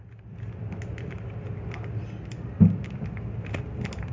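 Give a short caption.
Plastic baby powder bottle being shaken and tapped over a plastic cup, giving a scatter of sharp taps and knocks.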